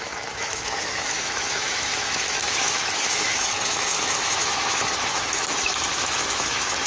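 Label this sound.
frying chicken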